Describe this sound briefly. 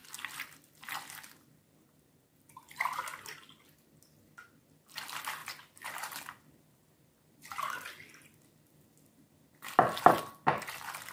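Water poured from a drinking glass over figs in a stainless steel pot, among scattered clinks and knocks of glass and a metal spoon against the pot. The sharpest clinks come just before the pour.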